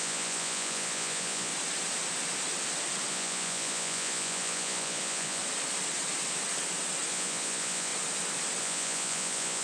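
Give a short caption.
Small woodland waterfall and its stream rushing steadily over rocks, an even, unbroken rush of water.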